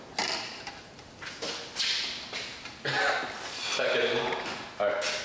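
Red plastic party cups knocked together and slid across a tabletop as they are regrouped, with a few sharp clacks in the first two seconds. Voices follow near the end.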